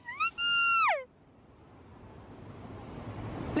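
A high-pitched voice squeals and falls away about a second in. A hiss from a fog machine jetting smoke then grows steadily louder, with a click and a word just before the end.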